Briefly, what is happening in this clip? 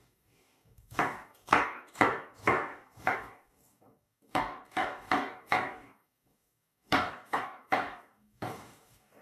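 Kitchen knife chopping raw potatoes into small cubes on a wooden cutting board.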